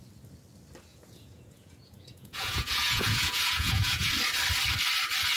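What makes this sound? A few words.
scraping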